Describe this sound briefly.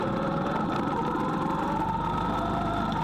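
Go-kart engine running loud and continuously, its pitch rising and falling again and again.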